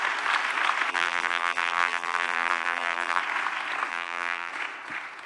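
Church congregation applauding, a dense patter of many hands clapping that fades away near the end.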